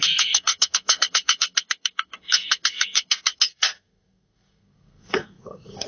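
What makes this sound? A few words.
hammer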